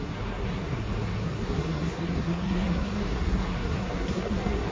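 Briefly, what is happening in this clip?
Scania K340EB4 Irizar PB coach heard from inside the cabin at speed: the rear-mounted diesel engine drones steadily under road and tyre rumble.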